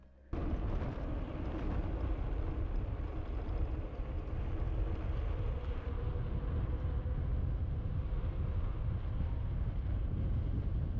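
Wind buffeting the camera microphone, with mountain-bike tyres rolling on a gravel road while riding. It starts abruptly about half a second in and then holds a steady, loud rushing.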